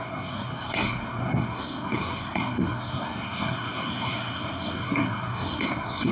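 Scattered sharp metal clicks and clinks, the loudest about a second in, as a new bushing and its retaining cap are seated and closed by hand in a pedestal fan motor's steel end cap.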